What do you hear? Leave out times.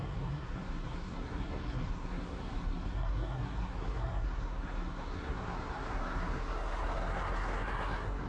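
Car driving: a steady low engine hum and tyre noise on the road, with the road noise swelling and fading several times.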